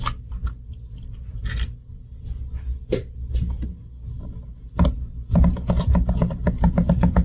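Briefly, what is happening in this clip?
Eggs being cracked into a glass mixing bowl, heard as a scattering of sharp shell taps and cracks.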